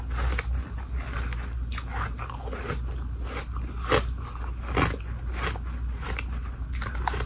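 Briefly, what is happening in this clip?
A person biting and chewing powdery ice: dense, crisp crunches in quick, irregular succession.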